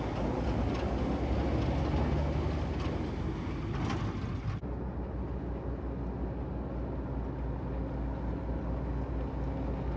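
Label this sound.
truck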